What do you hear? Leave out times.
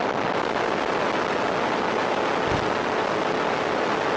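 Sound from a model plane's onboard FPV camera in flight: a steady rushing noise with a steady droning tone from the motor and propeller. A few faint knocks come through.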